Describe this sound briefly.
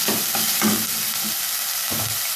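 Chopped onions and garlic sizzling in hot oil in a stainless steel pot, stirred with a wooden spoon that clicks against the pot now and then.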